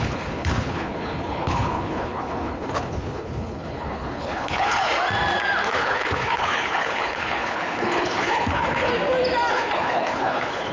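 A basketball bounced a few times on a hardwood gym floor as the free-throw shooter dribbles before shooting, each bounce ringing in the large hall. About halfway through comes a louder stretch of sneaker squeaks and players' voices.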